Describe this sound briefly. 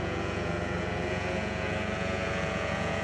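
Several racing powerboats' outboard engines running at high revs, their overlapping pitches wavering up and down.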